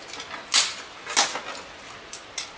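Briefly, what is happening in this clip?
Footsteps scrambling up a boulder slope littered with dry leaves and sticks: irregular crunching steps and sharp knocks of boots on stone.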